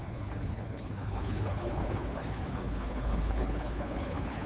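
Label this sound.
room noise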